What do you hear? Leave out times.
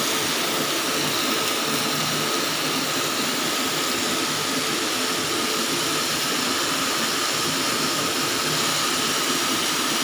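Chicken and vegetables sizzling steadily on a hot griddle pan over a portable gas stove.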